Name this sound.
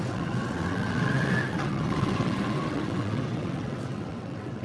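vehicle engine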